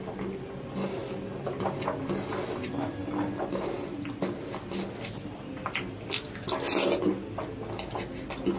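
Close-miked wet eating sounds: chewing a mouthful of rice and dal with small lip smacks and clicks, and fingers squishing through the dal-soaked rice. A louder wet burst comes about six and a half seconds in.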